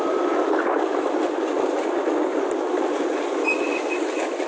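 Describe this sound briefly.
A vehicle driving along a rough lane.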